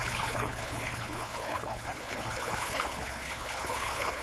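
Small fountain jet splashing steadily into a round stone basin of water.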